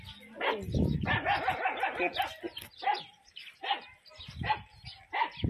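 A dog barking repeatedly, a run of short barks that comes thickest a little over half a second in and then continues more sparsely.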